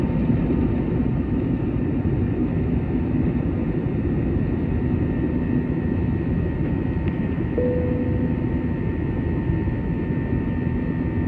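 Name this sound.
jet engine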